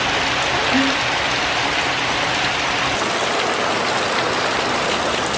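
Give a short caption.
Heavy rain pouring down in a steady, dense hiss of a nighttime downpour.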